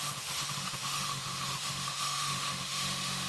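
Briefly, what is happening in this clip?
Corded Ryobi jigsaw running with its blade sawing through a wooden floor to cut a round hole.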